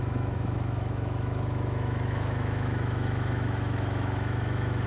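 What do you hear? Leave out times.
Kawasaki ATV engine running steadily under way, with some rattle.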